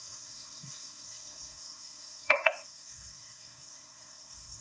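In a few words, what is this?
frying food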